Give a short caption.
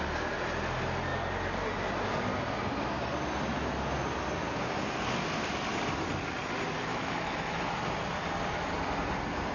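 City diesel buses running in street traffic: a bus engine idles at a stop and pulls away, over a steady background of traffic noise.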